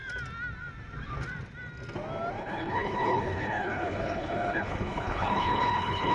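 Roller coaster riders screaming: a long scream that rises and falls starting about two seconds in, then a second scream held steady near the end, over the loud rumble and rush of the moving coaster train.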